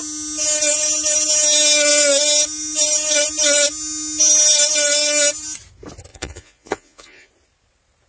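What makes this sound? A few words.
electric tool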